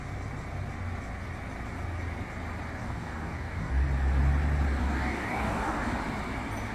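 Road traffic: a steady rumble of passing vehicles, with one vehicle passing close and louder from about three and a half seconds in, its tyre hiss swelling and fading over the next two seconds.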